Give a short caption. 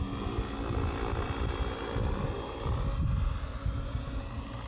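Goblin Kraken 580 electric RC helicopter in flight.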